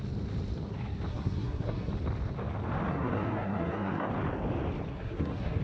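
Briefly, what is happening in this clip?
Wind blasting a GoPro's microphone while water skiing at tow speed, over the rushing hiss of the ski cutting through the wake.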